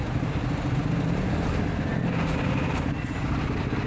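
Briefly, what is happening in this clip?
Slow heavy road traffic passing close by.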